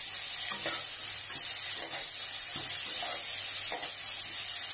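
Diced pumpkin sizzling in hot oil in a metal kadhai as it is sautéed, over a steady frying hiss. A metal spatula stirs and scrapes against the pan about once a second.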